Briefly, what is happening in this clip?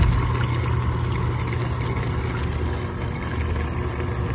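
Aerated live-bait tank running: steady bubbling and trickling water over a low pump hum, with a few brief splashes as a hand moves through the water.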